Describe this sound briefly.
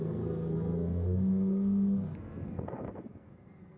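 Heavy diesel machinery running. First a dump truck's engine revs.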